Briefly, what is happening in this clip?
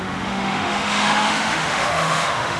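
Cars at full throttle on a race track, passing one after another.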